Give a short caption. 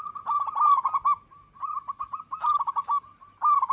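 Zebra dove (local perkutut) cooing.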